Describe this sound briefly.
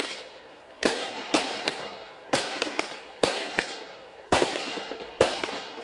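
Fireworks display.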